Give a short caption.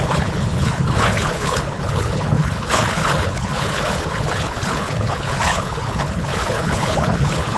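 Wind buffeting the microphone over harbour water: a steady rush with a low rumble and frequent short gusts, the whole soundtrack sped up nearly threefold.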